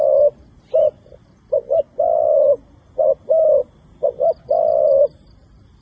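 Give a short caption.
Spotted doves cooing: a long run of short, low coos in quick succession, broken by a couple of short pauses late on.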